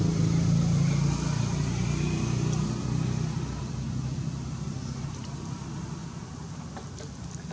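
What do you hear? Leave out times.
Motor vehicle engine noise from passing road traffic.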